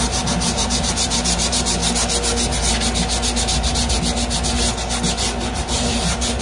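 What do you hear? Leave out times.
Fingertips rubbing chalk pastel into paper in quick back-and-forth strokes, blending the chalk to cover the paper. The dry scrubbing is steady.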